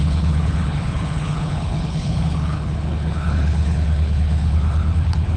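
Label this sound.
diesel locomotive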